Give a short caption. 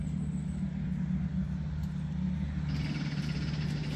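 Motor vehicle engine idling close by, a steady low hum.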